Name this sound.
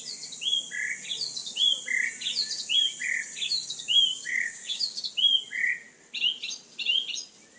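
bird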